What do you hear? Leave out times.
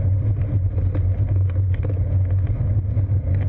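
Bicycle rolling over a brick-paved street, picked up through a seat-post-mounted GoPro Hero 2 in its housing. There is a loud, steady rumble with constant small rattling knocks from the uneven bricks.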